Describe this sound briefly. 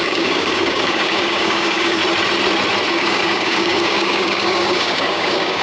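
Electric kitchen vegetable chopper running steadily under load, its motor whirring as it cuts vegetables into small pieces for drying.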